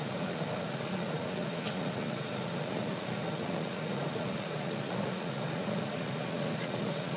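Steady electric machinery drone in a machine shop, with one light click about one and a half seconds in and a faint metallic ting near the end.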